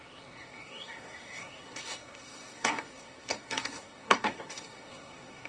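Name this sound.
pattern pieces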